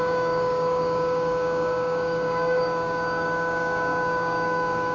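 CNC milling machine's spindle and end mill cutting a part under flood coolant: a steady whine over the hiss of coolant spray and chips.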